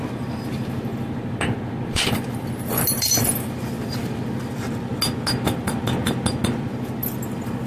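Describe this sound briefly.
Flintknapping on a stone Clovis preform.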